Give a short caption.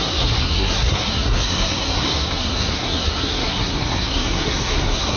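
Steady outdoor background noise: a low, unsteady rumble under a faint even hiss.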